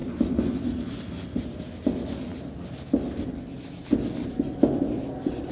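Marker pen writing on a whiteboard: a run of short, irregular strokes and taps as letters are written out.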